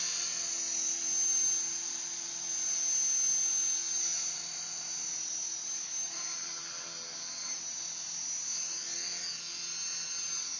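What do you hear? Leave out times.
Align T-Rex 450 Pro electric RC helicopter hovering, a steady high-pitched motor whine over the buzz of the spinning rotors, swelling and fading as it moves.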